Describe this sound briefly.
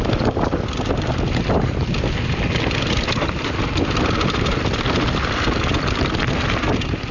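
Wind buffeting the microphone of a mountain bike descending a dirt and gravel trail, with tyre noise on the dirt and the bike rattling over bumps.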